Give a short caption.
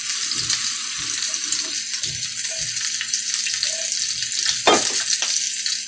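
Ground-beef meatballs sizzling in hot oil in a cast-iron skillet: a steady high hiss with scattered crackles and a few sharper pops.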